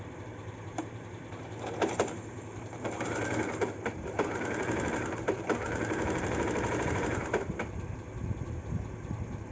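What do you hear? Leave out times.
Small electric domestic sewing machine stitching in short runs.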